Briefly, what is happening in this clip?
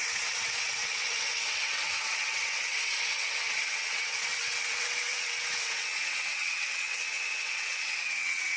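Corded circular saw spinning up and cutting steadily through a pressure-treated lumber beam in one long continuous cut.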